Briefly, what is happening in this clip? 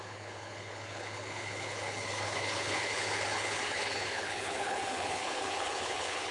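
Freight train hauled by an M62M diesel locomotive approaching.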